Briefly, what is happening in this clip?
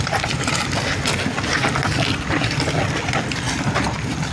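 Cattle moving through wet pasture: irregular soft hoof steps and clicks.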